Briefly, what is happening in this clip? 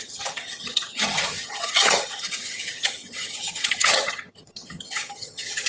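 Cardboard box of Argo corn starch being torn open by hand.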